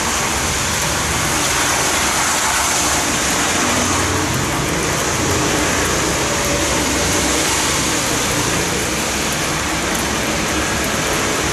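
Steady hiss of falling rain, swelling slightly about two to four seconds in.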